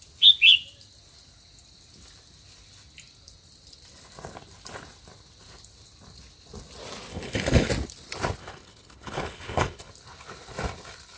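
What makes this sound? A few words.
rustling leaves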